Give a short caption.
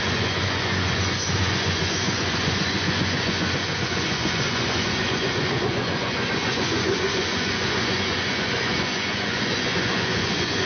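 Union Pacific freight train cars rolling past, their wheels clattering steadily over the rails.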